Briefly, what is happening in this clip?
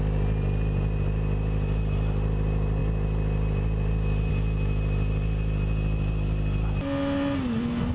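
Yamaha R6 600cc inline-four sport-bike engine idling steadily while stopped.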